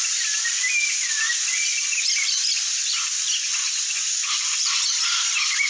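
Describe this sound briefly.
Dense, continuous chorus of many small calling animals: overlapping chirps, trills and clicks, all high-pitched with nothing low in it.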